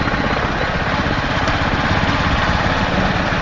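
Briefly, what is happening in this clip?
Royal Enfield Classic 350's single-cylinder engine running steadily as the motorcycle rides along, heard from an onboard camera, with road and wind noise underneath.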